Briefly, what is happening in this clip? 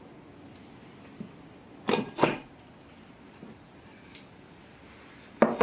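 Pie pan and metal plate knocking and clattering against each other and on a wooden table as a pie is turned out.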